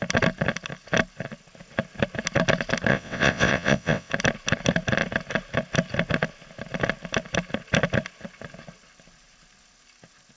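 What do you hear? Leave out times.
Downhill mountain bike clattering and rattling over a rough trail, heard through a helmet-mounted camera.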